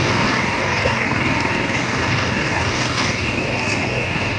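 Bare feet wading through ankle-deep water over sand, with light splashing of each step over a steady background rush of water.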